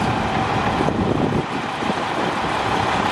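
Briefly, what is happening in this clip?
Vactor 2110 combination sewer truck running, a loud steady mechanical noise from its diesel engines and machinery.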